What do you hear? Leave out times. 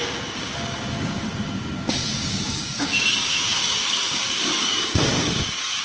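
Rebar mesh welding production line running.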